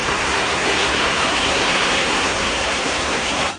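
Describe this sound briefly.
A steady outdoor rushing noise, even and without distinct events.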